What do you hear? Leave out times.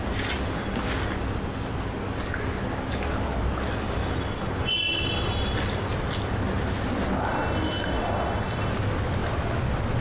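Wet chewing and mouth sounds of eating rice and chicken curry, with squishy clicks of fingers mixing rice and gravy on a steel plate.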